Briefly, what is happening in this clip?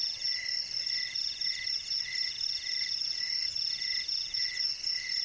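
A chorus of crickets chirping steadily in several overlapping rhythms.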